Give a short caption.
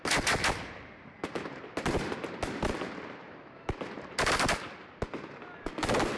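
Aerial fireworks exploding overhead: a string of loud, sharp bangs with crackling in between.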